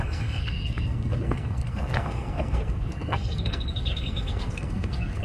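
Steady low outdoor rumble with faint scuffs of sneakers on concrete during fast mountain climbers. A bird gives a short rapid high trill a little past halfway.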